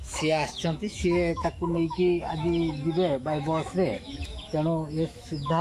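Desi chickens clucking over and over in short calls, with many high, quick peeping calls over the top.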